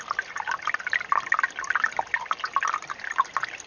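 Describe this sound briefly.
A thin mountain stream trickling among boulders: a steady, busy patter of small drips and gurgles.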